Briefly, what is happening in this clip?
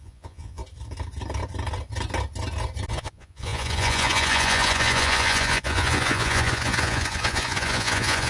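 Hand saw cutting into a split log on a chopping block.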